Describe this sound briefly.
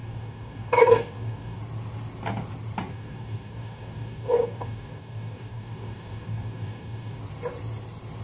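Garlic and sliced onion sizzling in olive oil in a pot, stirred with a wooden spoon that knocks and scrapes against the pan now and then.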